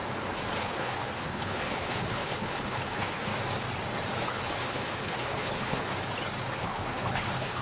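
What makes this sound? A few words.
rain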